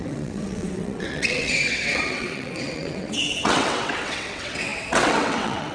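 Badminton rally: three sharp racket strikes on the shuttlecock, roughly one and a half to two seconds apart, each trailing off in the hall's reverberation.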